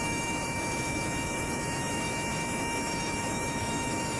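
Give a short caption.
Loud, steady in-flight noise aboard an MC-130J Commando II: rushing wind and the drone of its four turboprop engines through an open door.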